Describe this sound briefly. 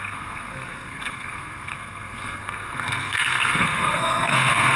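Ice hockey skates scraping and carving the ice in swelling, fading strokes, with a few sharp hits of puck and stick on a goaltender's gear.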